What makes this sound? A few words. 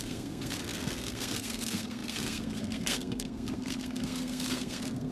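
rain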